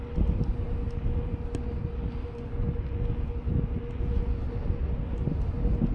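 Wind buffeting the microphone of a bicycle-mounted camera while riding on a paved road, a loud low rumble with scattered small knocks and a steady faint hum underneath.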